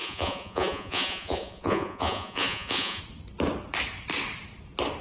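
Tap shoes striking a wooden studio floor: a steady run of sharp taps, about three a second, as a tap combination is danced.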